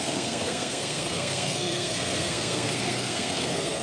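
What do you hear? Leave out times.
Ground fountain fireworks (flower-pot fountains) spraying sparks with a loud, steady hiss.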